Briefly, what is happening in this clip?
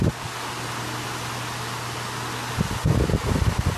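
1980s Super Deluxe Envi-Ro-Temp 12-inch oscillating desk fan running on medium with oscillation: a steady motor hum under the rush of air.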